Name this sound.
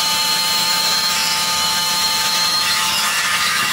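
electric motor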